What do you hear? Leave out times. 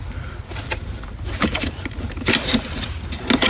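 Plastic parts of a Hart HPVSV50 cordless stick vacuum being handled: the clear dust bin and its flip-open lid turned over and worked by hand, giving faint scattered clicks, taps and rustles, with a few sharper clicks.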